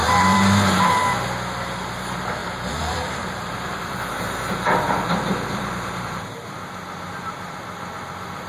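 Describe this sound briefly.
Wheel loader's diesel engine running steadily, with a series of sharp metallic clanks and bangs as it works.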